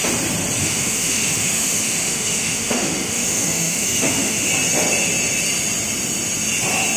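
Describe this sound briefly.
Welding shop noise: a steady high hiss under the running welding rig.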